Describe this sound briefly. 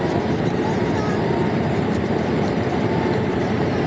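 Steady cabin noise inside a British Airways Boeing 787 Dreamliner in flight: a constant low rush of airflow over the fuselage and the Rolls-Royce Trent 1000 engines, unchanging throughout.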